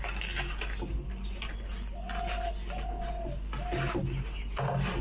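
Dry leaf wrapping crinkling and crackling as hands pull the layers apart, with a few short, steady, low cooing calls like a pigeon's partway through.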